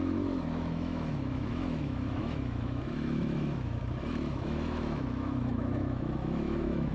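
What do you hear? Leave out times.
Yamaha WR450F's single-cylinder four-stroke engine under way off-road, its revs rising and falling constantly with the throttle.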